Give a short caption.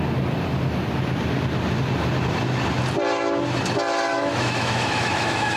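BNSF GE ES44C4 diesel locomotives approaching.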